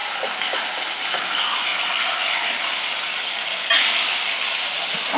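Beef steaks sizzling steadily in a frying pan over low heat, with a sharp clink of a utensil against the pan about three and a half seconds in and a few light knocks.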